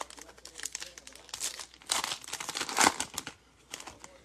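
Foil wrapper of a basketball trading card pack crinkling in the hands as it is opened and pulled off the cards, in several irregular crackly bursts that die down near the end.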